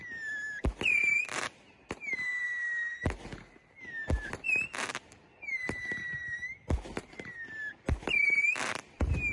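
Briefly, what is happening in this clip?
Weco 'Neon & Blaster' consumer firework cakes firing a rapid series of shots: short whistles that each drop slightly in pitch, alternating with sharp bangs from the launches and bursts.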